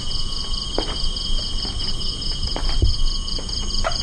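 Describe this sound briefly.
Steady, loud chorus of insects: several high-pitched tones layered together, one of them rapidly pulsing, with scattered faint clicks and knocks throughout.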